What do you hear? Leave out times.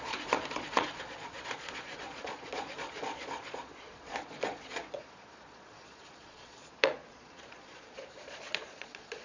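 Shop-built long-based wooden hand router plane worked in repeated short strokes.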